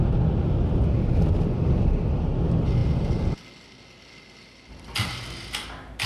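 Heavy low rumble of wind and road noise from a truck driving a dirt road, which cuts off suddenly about three and a half seconds in. A quieter stretch follows with a handful of sharp clatters near the end, around a hoisted carcass being handled.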